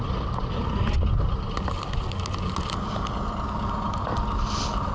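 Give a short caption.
Pickup truck engine running as it reverses a boat trailer down a launch ramp.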